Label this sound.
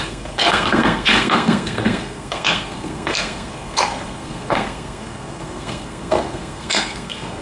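GPS mount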